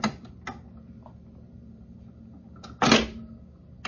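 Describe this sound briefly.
1964 Decca hi-fi record changer cycling after its control knob is switched on: a series of mechanical clicks and clunks.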